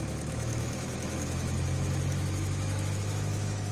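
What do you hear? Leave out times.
Large farm-machine diesel engine running loudly.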